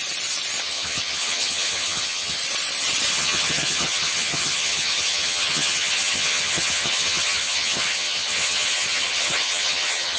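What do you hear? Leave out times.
Chopped amaranth leaves (cheera) tipped into hot oil in a kadai, sizzling and hissing loudly and steadily. The sizzle starts suddenly as the greens hit the oil.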